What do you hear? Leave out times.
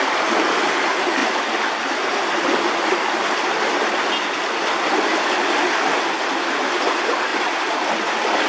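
Steady, even rushing noise with no distinct events, like running water or an outdoor ambience bed.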